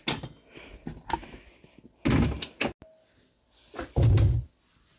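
Knocks and thumps of fabric storage bins and plastic dog feeders being handled on a cubby shelf: a few light clicks, then two heavier thumps about two and four seconds in.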